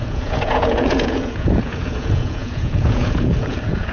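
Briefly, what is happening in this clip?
Ride-along audio of a Titan Cypher full-suspension mountain bike running fast over a dirt and gravel trail. Wind rumbles on the microphone while the tyres crunch and the bike rattles and knocks over bumps.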